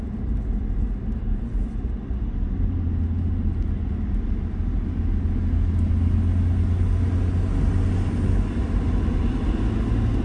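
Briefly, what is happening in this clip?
Steady low rumble of a moving car's road and engine noise, heard from inside the cabin while driving at road speed.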